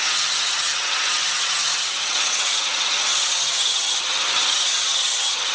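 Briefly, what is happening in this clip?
Angle grinder spinning up and grinding on a cast iron gearbox casting, its motor pitch wavering as the disc is pressed into the metal.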